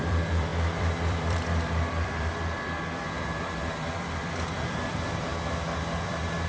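Prototype racquetball practice machine running with a steady motor whir over a low, pulsing hum that weakens about two and a half seconds in; two faint ticks come partway through.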